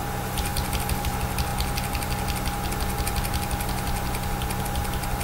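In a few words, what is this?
computer keyboard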